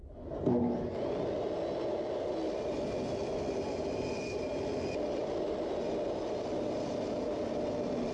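Small jobsite table saw starting up about half a second in and running steadily as a hardwood board is fed through the blade, cutting the first pass of a groove (dado) along it.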